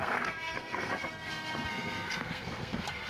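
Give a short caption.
Electric model airplane's motor and propeller whining in flight.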